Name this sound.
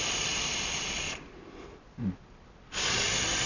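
vape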